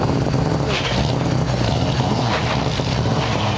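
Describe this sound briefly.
Rally car engines revving hard, the pitch climbing and dropping again and again through gear changes.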